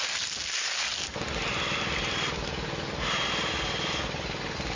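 Shells clattering and sizzling in a wok as a pan of clams is stirred with tongs. About a second in this stops, and a steady, low mechanical throbbing is left.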